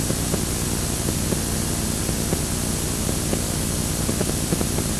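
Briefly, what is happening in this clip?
Audio static from playing back a blank Scotch Hi-Fi T-120 VHS tape: a steady, unbroken rushing noise, heaviest in the low end, with a faint hum underneath.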